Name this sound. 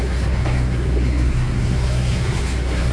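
mechanical hum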